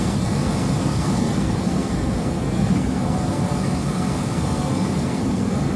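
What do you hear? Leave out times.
Steady drone of a semi truck's diesel engine and tyre noise, heard inside the cab while cruising at freeway speed.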